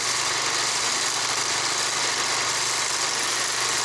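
A steady, loud, noisy drone with a low hum underneath, unchanging in level and pitch, that starts suddenly just before and runs on without a break.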